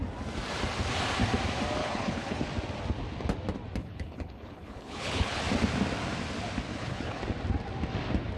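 Aerial fireworks bursting in quick succession: a continuous rumble and crackle that swells twice, with several sharp cracks around the middle.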